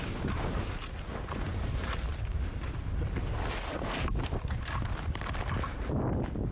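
Wind rushing over an action camera's microphone while skiing fast downhill, a steady low buffeting, with the skis hissing and scraping over the snow in brief louder bursts through the turns.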